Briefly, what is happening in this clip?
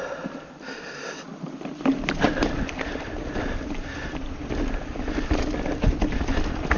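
A mountain biker breathing hard in short, repeated breaths while riding.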